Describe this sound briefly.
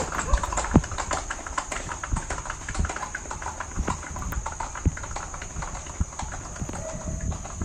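Horses' hooves on a concrete road: a rapid, irregular clatter of clip-clops from several horses, growing fainter as they move off.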